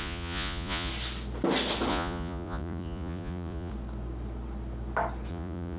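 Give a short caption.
An eclectus parrot clinking and tapping on an open glass clip-top jar as it works sunflower seeds out, in irregular clicks and knocks.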